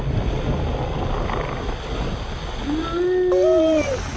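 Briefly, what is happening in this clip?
Waves surging and crashing against shoreline rocks, with spray splashing and wind rumbling on the microphone.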